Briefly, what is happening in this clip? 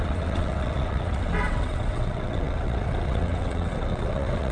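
Volvo semi truck's diesel engine running steadily as a low drone while the truck rolls forward on snow under tow.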